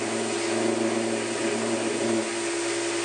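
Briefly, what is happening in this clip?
Belt grinder running, its abrasive belt grinding the metal handle end of a knife: a steady motor hum with grinding noise that swells and eases as the piece is pressed on and eased off.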